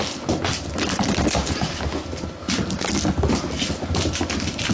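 Irregular clicks, taps and rustles of kittens scampering and pouncing in play, coming in quick uneven clusters.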